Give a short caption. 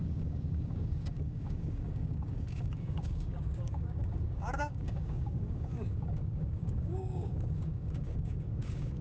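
Steady low rumble of a vehicle driving on a dirt road, with road and wind noise heard from inside the cabin.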